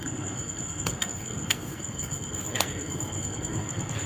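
Crickets chirping in a steady, rapidly pulsing high trill, with a few faint clicks scattered through it.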